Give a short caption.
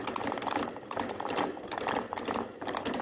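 Hamster running flat out on a blue plastic exercise wheel, the spinning wheel rattling and clicking rapidly.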